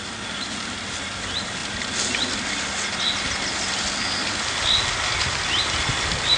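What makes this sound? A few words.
bird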